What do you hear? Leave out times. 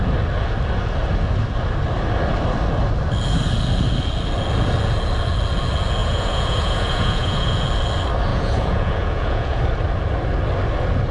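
Steady wind buffeting on the microphone and road rumble during a ride.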